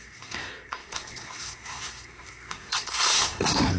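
A paper envelope being slit open with a plastic letter opener. Faint scratching and ticking as the opener is worked in gives way, about three seconds in, to two loud bursts of tearing paper as the blade gets through.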